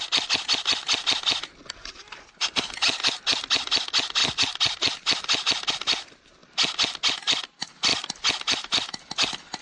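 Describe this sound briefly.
Airsoft rifle firing long full-auto bursts, a rapid run of sharp shots repeated five or so times with short pauses.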